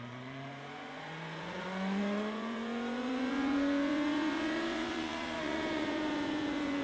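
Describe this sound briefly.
BMW S1000R inline-four with an Akrapovič exhaust under way. The engine rises and falls in pitch early on.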